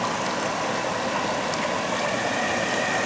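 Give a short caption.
Model paddlewheel towboat driven by a 7.2-volt cordless drill motor: a steady motor whine and the stern wheel churning the water.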